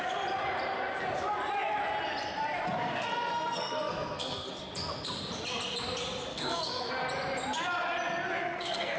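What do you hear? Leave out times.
Basketball game play: a basketball dribbling and bouncing on the hardwood court in quick, repeated thuds, with players' and spectators' voices calling out, echoing in the gymnasium.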